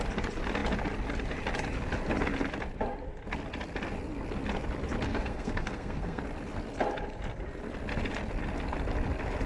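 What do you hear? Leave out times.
Mountain bike riding downhill over loose gravel and stones: tyres rumbling and crunching, the bike rattling, with wind rushing over the microphone.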